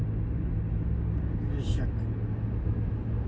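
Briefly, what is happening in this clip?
Steady engine and road rumble of a moving car, heard from inside the cabin.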